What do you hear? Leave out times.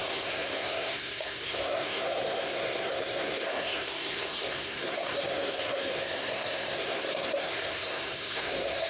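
A short click.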